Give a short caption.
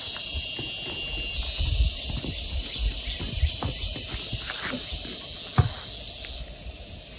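A steady, high-pitched chorus of insects, with scattered soft clicks and knocks.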